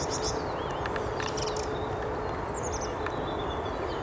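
Small birds chirping and twittering, with short rising and falling calls, over a steady rushing background and a low steady hum.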